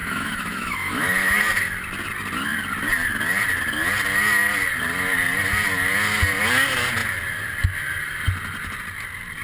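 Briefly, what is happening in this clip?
Enduro motorcycle engine heard from on board, its revs rising and falling over and over as it rides through mud, with frequent knocks from the bike over rough ground.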